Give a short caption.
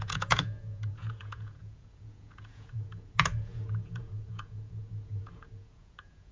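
Typing on a Durgod Taurus K320 mechanical keyboard with Cherry MX Brown switches, set on a desk mat: fast runs of keystrokes.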